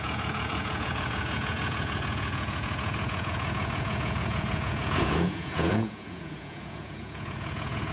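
1998 Dodge Ram's 12-valve Cummins turbodiesel running loud and steady, then revved hard twice in quick succession about five seconds in, each rev rising and falling within about half a second.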